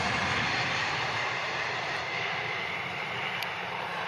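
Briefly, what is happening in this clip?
Airbus A320-family airliner's jet engines at takeoff power: a steady rush of jet noise that fades as the plane rolls away down the runway.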